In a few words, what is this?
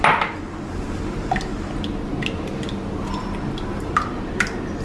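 spatula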